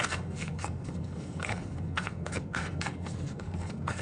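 A deck of cards being shuffled by hand, a run of irregular quick clicks and snaps, as a card is about to be drawn from it.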